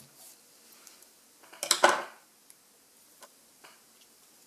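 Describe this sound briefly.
Glass dispenser bottles with steel caps set down on a table.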